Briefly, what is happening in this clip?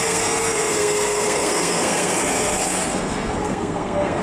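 Automatic paper dona (bowl) making machine running as its die presses foil-laminated paper into 8-inch bowls.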